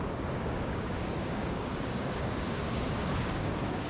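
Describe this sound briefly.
Sea surf washing and breaking around a rubber inner-tube float, a steady rush of foaming whitewater heard close to the water, with wind on the microphone.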